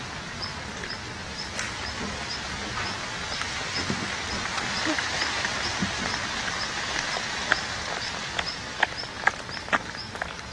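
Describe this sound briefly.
Soft scratching and rustling of a rabbit working at loose soil over its burrow.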